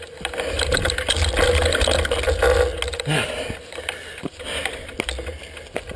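Mountain bike's rear freehub ticking as the wheel turns without pedalling, mixed with sharp knocks and rattles from the bike over rock.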